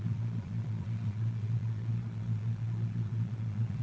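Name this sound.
cat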